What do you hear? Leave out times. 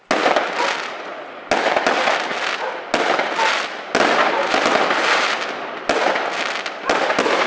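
Fireworks display: aerial shells bursting.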